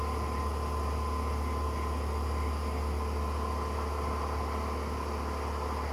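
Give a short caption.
Honda BF60 four-stroke outboard motor running at a steady cruising speed under a constant rush of wind and water from the boat moving at speed.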